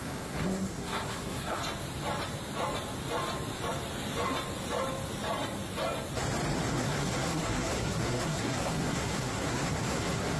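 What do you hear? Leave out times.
Jute sack-mill machinery running.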